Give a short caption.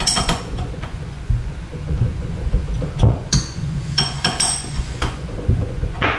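Irregular light metallic clicks, knocks and scrapes from tightening the dishwasher water supply line's fitting onto the CPVC pipe under the sink, with handling noise.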